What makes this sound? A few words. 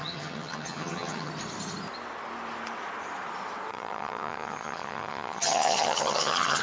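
pouring water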